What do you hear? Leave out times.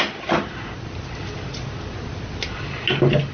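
A few light clicks and taps from handling a plastic-wrapped candy cane.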